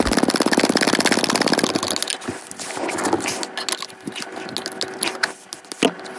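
Ratcheting driver clicking rapidly for about three seconds as the pistol grip screw is tightened into the rifle's lower receiver. Then quieter handling of the rifle, with one sharp knock near the end.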